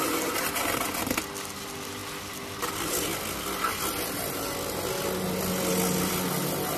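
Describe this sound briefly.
Handheld rotary buffer with a disc wheel grinding the rubber of a tractor tire's inner sidewall, buffing around the impact damage to prepare it for a patch.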